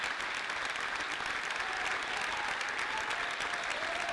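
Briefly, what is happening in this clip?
Audience applauding steadily, a dense even clapping that holds at the same level throughout.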